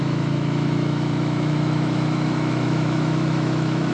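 A Honda 125 motorcycle's single-cylinder four-stroke engine running at a steady pitch while being ridden.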